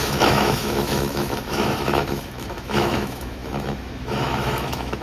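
XPhotonics X1 Pro handheld laser welder firing on sheet steel: a sharp crackle as the beam strikes at the start, then several shorter bursts of crackling spatter, over a steady low hum.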